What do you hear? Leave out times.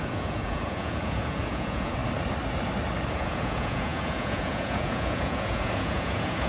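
Floodwater rushing and churning over a concrete drop in a stormwater drain: a steady, loud rush of water.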